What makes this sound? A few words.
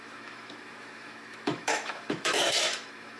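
hand mixer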